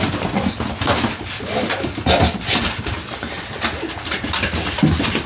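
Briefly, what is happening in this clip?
Border Collie puppies playing on straw bedding: irregular scuffling and clicking, with short puppy vocal sounds now and then.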